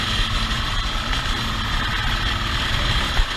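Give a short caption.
Motorcycle under way, its engine running with steady wind rush over the bike-mounted camera's microphone.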